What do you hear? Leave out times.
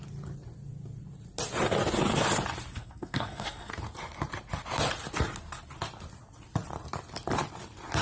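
Hands opening a parcel: packing tape and cardboard box flaps tearing, and a plastic bubble-wrap mailer crinkling, with scattered clicks and rustles.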